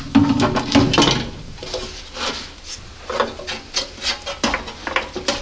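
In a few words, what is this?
battery installation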